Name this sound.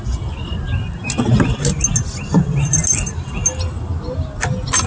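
splash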